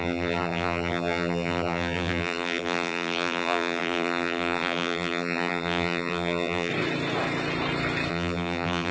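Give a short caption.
A motor hums steadily throughout, with people talking over it.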